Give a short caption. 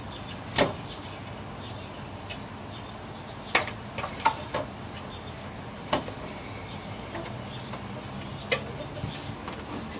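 Sparse, irregular metallic clicks and clinks of hand tools on the exhaust and heat-shield fasteners under a car, as nuts are worked loose.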